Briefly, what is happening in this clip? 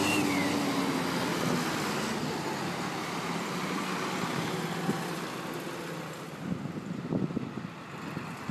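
Farm tractors' diesel engines running as the tractors drive past one after another.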